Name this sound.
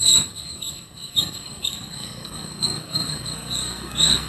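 bird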